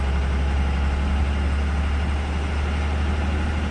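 12-valve Cummins inline-six turbo diesel running steadily under load in fourth gear, heard from inside the cab, with road noise. It is a low, even drone while the truck gains speed only slowly.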